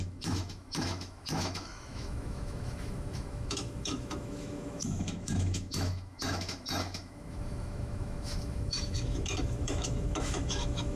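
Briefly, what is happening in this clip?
Bench vise being cranked tight with a wrench to press an oil pickup tube into an oil pump: runs of sharp metallic clicks and creaks, several short runs with pauses between.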